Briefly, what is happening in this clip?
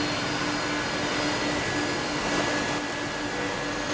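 A Boeing 757 on final approach passes close, its jet engine whine falling in pitch.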